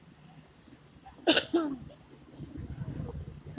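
A person's sudden, loud vocal burst in two quick parts about one and a half seconds in, falling in pitch, followed by a low rumble.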